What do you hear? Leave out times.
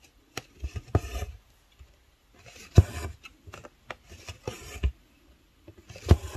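Cross-stitch needle and three-strand floss pulled through 11-count stamped cross-stitch fabric, one stitch after another.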